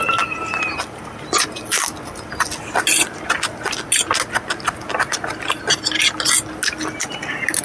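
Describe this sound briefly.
Close-miked eating: chewing and slurping rice noodles, with many sharp clicks of a fork and spoon against plates. A few short high tones come in at several points.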